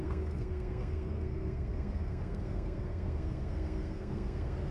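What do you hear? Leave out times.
Car ferry's diesel engines running with a steady low drone as the ship manoeuvres at its berth.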